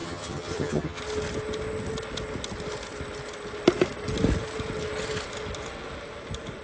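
Electric scooter being ridden: a steady motor whine holds for a few seconds while the frame clatters with small rattles and knocks over the road surface, with one sharp knock about three and a half seconds in.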